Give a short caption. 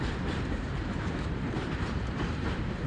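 Long train of empty coal hopper wagons rolling past on an elevated concrete viaduct: a steady rumble with a continual clatter of wheels over the rail joints.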